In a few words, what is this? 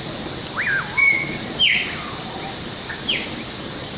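animal chorus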